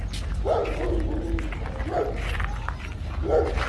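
A dog barking three times, about a second and a half apart.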